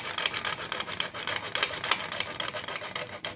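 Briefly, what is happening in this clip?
Block of parmesan grated by hand on a metal box grater: fast, continuous scraping strokes of cheese on the grater's blades.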